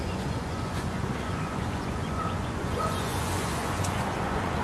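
Steady low outdoor rumble with faint bird chirps; about three seconds in, a brief dry rustle and crackle as a large dry tumbleweed is handled.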